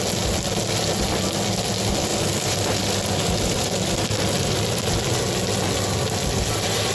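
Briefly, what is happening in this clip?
Shiitake mushrooms, onion and garlic sizzling steadily as they are stir-fried in a stainless-steel wok.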